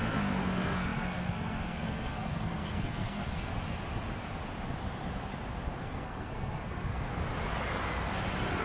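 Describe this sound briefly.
Steady road and traffic noise heard from a moving vehicle, with wind rumble on the microphone and engines running.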